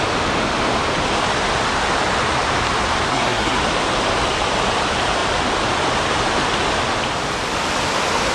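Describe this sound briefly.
Steady rush of a shallow, rocky river flowing over riffles.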